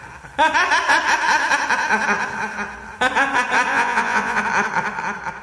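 Ghostly kuntilanak laugh: a high-pitched woman's cackle in quick repeated pulses, breaking out afresh about half a second in and again past the middle, and fading away near the end.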